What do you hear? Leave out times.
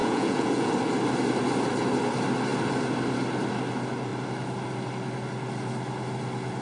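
Claas combine harvester running as it cuts wheat: a steady drone of engine and threshing machinery.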